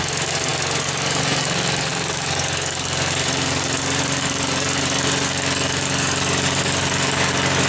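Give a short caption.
Petrol lawn mower's Predator single-cylinder four-stroke engine running steadily at a constant speed while the mower drives itself across the grass.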